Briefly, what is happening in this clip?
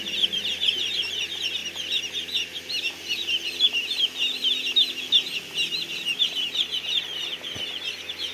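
Many birds chirping continuously in a dense chorus of short, rapidly repeated high notes, over a faint steady hum.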